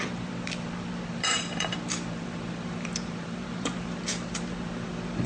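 Close-up eating sounds of someone picking apart and sucking on alimasag (blue swimming crab) legs by hand: scattered short clicks and smacks, with one louder sharp noise about a second in. A faint steady low hum runs underneath.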